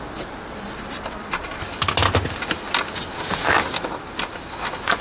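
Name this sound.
ratchet wrench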